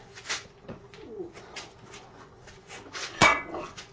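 Clicks and light rattles of workshop tools and gear being handled at a wood lathe, ending in a sharp metallic clank with a brief ring about three and a half seconds in as the lathe's cast-metal tool rest is shifted.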